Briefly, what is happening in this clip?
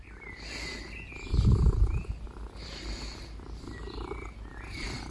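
Domestic cat purring while its chin and chest are rubbed.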